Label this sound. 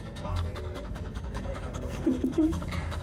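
dog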